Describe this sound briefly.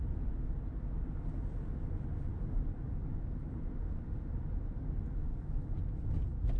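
Car driving on city streets: a steady low rumble of road and engine noise.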